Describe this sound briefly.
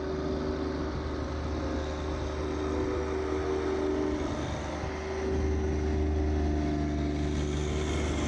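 John Deere 1025R subcompact tractor's three-cylinder diesel engine running steadily.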